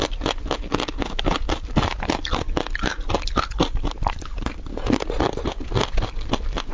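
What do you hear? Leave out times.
Crunching and chewing of tanghulu: the hard candied-sugar shell on skewered strawberries and mandarin segments cracks in many quick, irregular crackles between the teeth, close to a clip-on microphone.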